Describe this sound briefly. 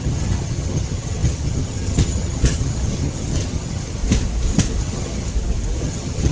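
Express passenger train running at speed, heard from an open coach door.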